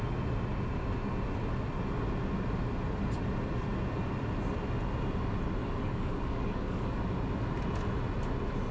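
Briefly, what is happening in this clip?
Steady cabin noise inside an Airbus A330-300 on descent: the engines drone and air rushes past the fuselage. Faint higher engine tones slowly shift in pitch.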